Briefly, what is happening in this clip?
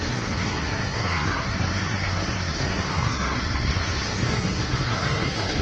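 Steady outdoor rush of wind and distant traffic.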